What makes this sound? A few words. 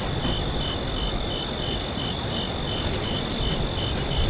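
cricket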